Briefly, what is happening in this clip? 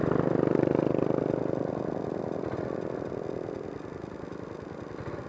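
Motorcycle engine running steadily while riding, heard through a microphone mounted in the rider's helmet.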